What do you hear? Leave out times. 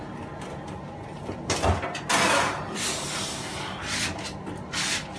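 A built-in double oven being lifted and slid into its cabinet housing: its metal casing knocks and bumps against the woodwork.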